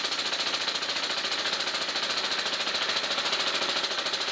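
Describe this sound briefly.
Chaise Vega stationary engine running steadily, its firing a rapid, even train of sharp beats.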